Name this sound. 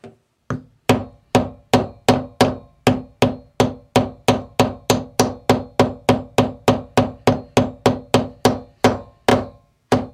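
mallet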